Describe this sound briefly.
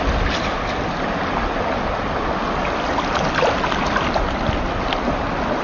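Shallow river water running steadily around a man wading through it.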